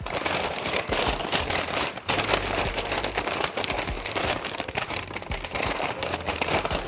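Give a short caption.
A brown paper bag holding chicken wings and seasoned flour is shaken hard by hand, its paper crinkling and rustling in a rapid, near-continuous run with a few brief pauses. This is the shake-and-bake stage of coating the wings in flour.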